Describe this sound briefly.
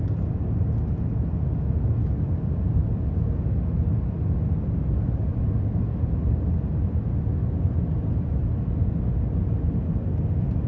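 Airliner cabin noise during descent: the steady low rumble of the jet engines and airflow heard from inside the cabin, with a faint steady hum over it.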